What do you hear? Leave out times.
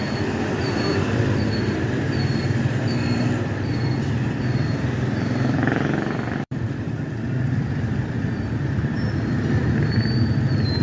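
Street traffic noise: vehicle engines running and passing in a continuous rumble.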